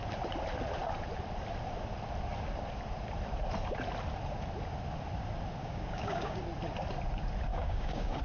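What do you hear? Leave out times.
Muddy water sloshing and splashing as several people wade and work in a shallow pond, with scattered short splashes.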